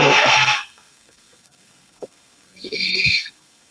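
A man's voice lecturing in Spanish finishes a word, then dead silence as the call's audio gates off. A faint, brief sound comes about three seconds in.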